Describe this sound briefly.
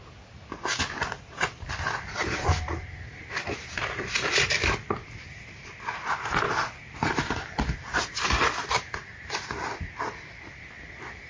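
Thin scored polypropylene sheet being creased by hand along its score lines.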